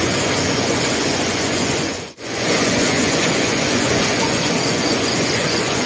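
Steady rushing of river water, an even noise that cuts out for a split second about two seconds in and then carries on.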